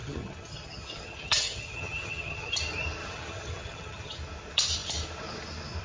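Several sharp clicks of a small hand stapler fastening a cloth diaper, with a brief high warbling chirp starting about a second in.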